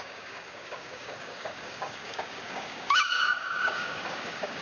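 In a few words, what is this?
steam locomotive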